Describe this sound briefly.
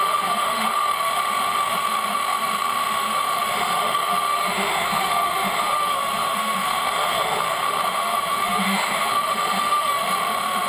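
Brushless motors and propellers of a multirotor drone, heard up close from its onboard camera: a loud, steady whine whose pitch wavers slightly up and down as the motor speeds are adjusted in a hover.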